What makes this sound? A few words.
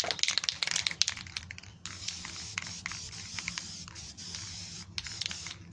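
spray can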